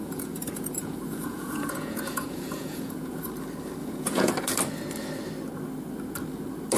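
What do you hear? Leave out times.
Small handling clicks at a fly-tying vise as the tying thread and tinsel braid tag are tied off and trimmed.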